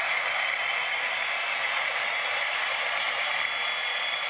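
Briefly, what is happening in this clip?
Hornby OO gauge Mark III coaches rolling past on model railway track: a steady, even rattle of small metal wheels running on the rails.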